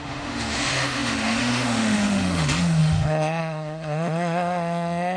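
Rally car's engine running hard at high revs as it approaches at speed, with road and exhaust noise. The revs fall away and drop sharply about two and a half seconds in, then climb and hold again as the car keeps coming.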